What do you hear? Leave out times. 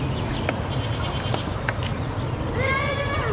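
Birds calling and singing.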